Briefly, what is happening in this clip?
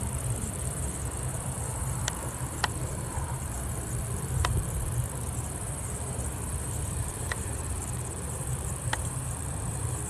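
A steady, high-pitched insect chorus with no breaks, over a low rumble, with a few sharp clicks here and there.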